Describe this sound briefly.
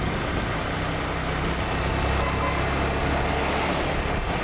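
Road noise heard from a moving motorcycle: its engine running steadily under wind and tyre noise, with a truck and a bus passing close by.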